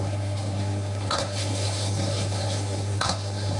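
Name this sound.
wok ladle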